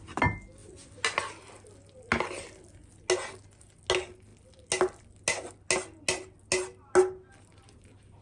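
About a dozen sharp knocks and clacks, one or two a second, some with a short ring, as a frying pan and a wooden spatula knock against each other and the plate while stir-fried noodles are scraped out onto a ceramic plate. The knocking stops about seven seconds in.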